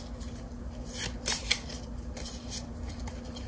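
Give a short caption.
Pokémon trading cards handled by hand.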